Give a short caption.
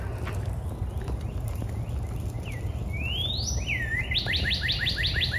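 A songbird singing clear whistled notes: rising and falling slurs.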